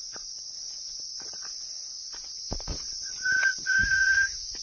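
Footsteps on a stony dirt track under a steady high insect chorus. About three seconds in, a long whistled note is held at one pitch with a brief break, the loudest sound here.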